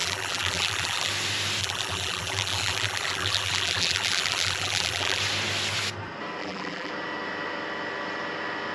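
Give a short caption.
Diesel-heated hot-wash pressure washer jetting hot water and steam onto a steel queen excluder: a loud steady hiss over a low hum.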